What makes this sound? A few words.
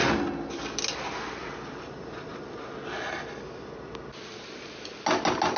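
kitchen utensils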